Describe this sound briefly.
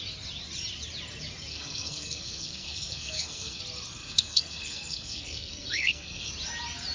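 Birds chirping continuously in quick high twitters.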